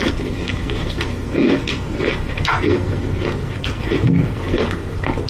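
A crunchy bite into the crisp crust of Popeyes fried chicken, followed by chewing with a string of sharp crunches.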